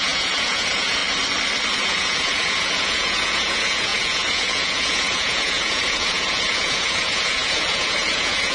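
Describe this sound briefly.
Band sawmill blade ripping lengthwise through a large mahogany log: a steady, even high-pitched hiss of the cut.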